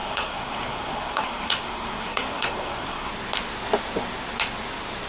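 Small UV flashlight's push-button switch clicking about ten times at uneven intervals, as it is switched on and off to cure Diamond Hard UV resin on monofilament shrimp eyes. A louder knock comes right at the end.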